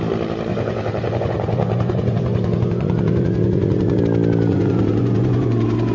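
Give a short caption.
Helicopter overhead: steady rotor chop and engine drone.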